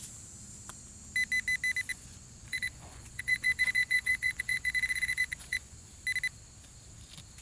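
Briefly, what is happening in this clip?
Handheld metal-detecting pinpointer beeping at one fixed high pitch as it is probed around a dig hole.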